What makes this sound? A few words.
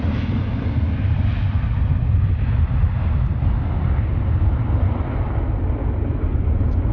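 jet airliner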